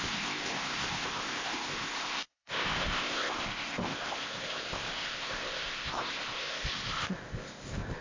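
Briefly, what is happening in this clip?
Steady, even hiss of running water in a sandstone canyon by a rock pool.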